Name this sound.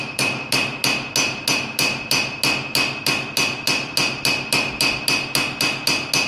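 hammer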